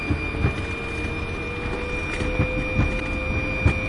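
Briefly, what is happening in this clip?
Inside a Fokker 100's cockpit during the takeoff roll: the Rolls-Royce Tay turbofans run at takeoff power with a steady high whine.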